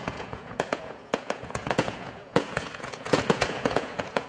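Fireworks display: aerial shells bursting in a fast, irregular run of sharp bangs with crackling in between, the loudest cluster of bangs coming a little past halfway through.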